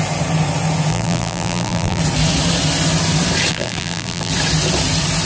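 Water being poured into a pot of boiling peas and masala broth, the pouring growing louder about two and a half seconds in, over the bubbling of the boil and a steady low hum.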